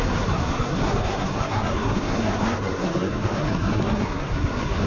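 Steady wind rush on the microphone while a Bajaj Pulsar NS200 motorcycle cruises on the highway, its single-cylinder engine running beneath the wind noise.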